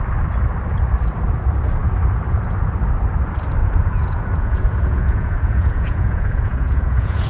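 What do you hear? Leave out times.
Small birds calling: a steady run of short, very high-pitched chirps and brief warbling notes, over a low steady rumble.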